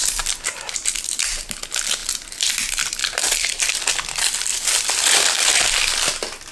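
Plastic shrink-wrap crinkling and tearing as it is peeled off a deck of game cards, a dense crackle made of many small snaps. It is loudest around the middle and dies away near the end.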